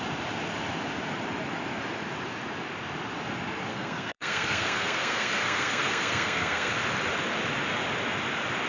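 Sea waves breaking and washing over flat shoreline rocks: a steady, loud rushing surf. It cuts out for an instant about halfway through and comes back louder.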